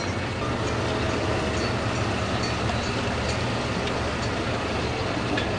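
A car moving slowly at low speed, a steady low hum under a constant hiss, with a few faint ticks.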